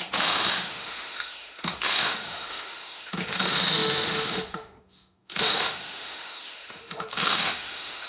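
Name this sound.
impact wrench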